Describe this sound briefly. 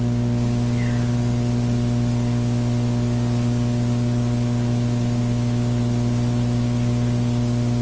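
Steady electrical mains hum in the audio system, a low buzz with a ladder of higher overtones over a faint hiss, unchanging throughout.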